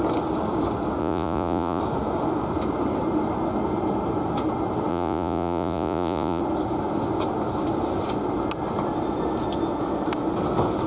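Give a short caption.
Hankyu electric train heard from inside the car: a steady rumble with a few sharp clicks.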